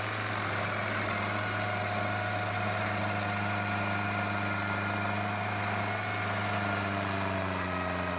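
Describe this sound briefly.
A machine's engine running steadily at a constant speed.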